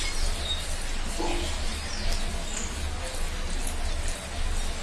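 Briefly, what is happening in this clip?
Steady rushing background noise with a low rumble. Over it come faint small clicks of a person eating rice by hand from a steel plate.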